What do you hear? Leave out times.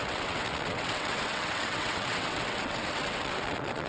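Steady rushing wind noise on the onboard camera microphone of a radio-controlled FPV model plane in flight, with the plane's motor a faint whine underneath.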